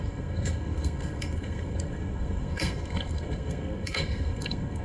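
A metal fork clinking against a ceramic plate, with two sharp clicks about three and four seconds in and a few lighter ticks, over soft chewing.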